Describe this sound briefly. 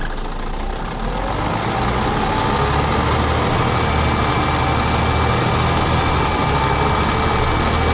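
Scania CN94UA OmniCity articulated bus's Scania DSC9 diesel engine with ZF 4HP590 automatic gearbox running and pulling away.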